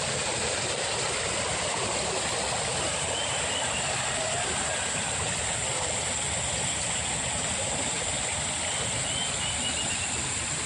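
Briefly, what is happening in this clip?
Water flowing steadily in a small irrigation ditch, a continuous rushing that grows a little fainter over time.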